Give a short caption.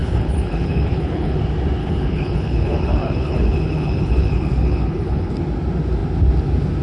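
Hankyu Kobe Line train car running, heard from inside the cabin as a steady low rumble.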